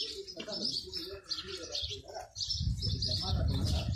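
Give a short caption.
Many small birds chirping continuously, with low rumbles at times and faint voices in the background.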